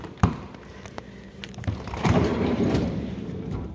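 Stainless Whirlpool refrigerator: a door shuts with a knock about half a second in, followed by a few light clicks. Then the bottom freezer drawer slides open on its runners with a rough rumbling for about a second and a half.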